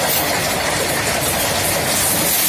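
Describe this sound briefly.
A freight train rolling past close by, with a loud, steady rumble and rattle of wagon wheels on the rails.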